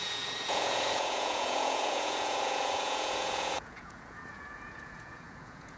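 Cordless drill motor running steadily while working on a step made of wooden decking boards, louder about a second in. It cuts off abruptly after about four seconds, leaving a quiet outdoor background.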